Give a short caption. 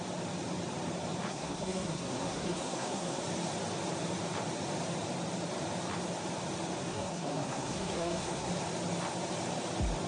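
Steady whirring air noise, like a fan or blower.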